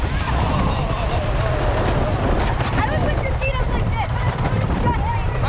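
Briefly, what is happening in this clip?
Wooden roller coaster train running fast on its track: a loud, steady rush of wind on the microphone and track rumble.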